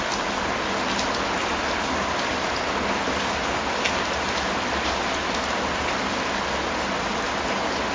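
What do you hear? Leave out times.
Steady rain falling, an even hiss of drops.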